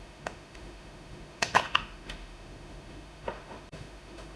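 Sharp little clicks of a hard plastic tomato-shaped makeup container being handled and pulled open, with a quick run of the loudest clicks about two seconds in and a single click about halfway through.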